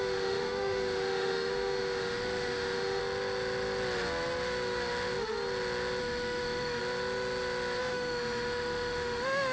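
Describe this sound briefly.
FPV quadcopter's electric motors and propellers whirring, heard up close through the craft's onboard camera.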